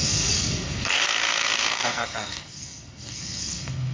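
Cordless impact wrench hammering for about a second, loosening the nut on a Honda PCX scooter's CVT pulley.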